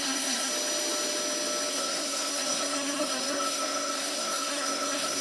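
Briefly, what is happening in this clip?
Creality Ender 3 3D printer running a print: a steady fan hum with several fixed whining tones from the hotend fans and stepper motors.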